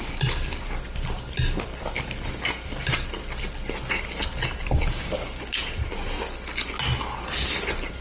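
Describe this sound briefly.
Forks and a spoon scraping and clinking against plates of rice and stroganoff with potato sticks, in scattered, irregular clicks.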